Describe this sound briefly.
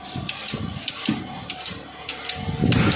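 Ratchet cable cutter being worked on insulated copper wires: irregular sharp clicks and snaps from its ratchet and jaws, with duller handling knocks and rustling between them.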